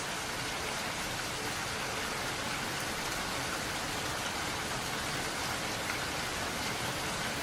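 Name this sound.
rain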